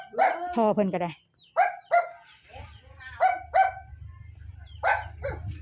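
A dog barking: six short barks in three pairs, a second or more between pairs.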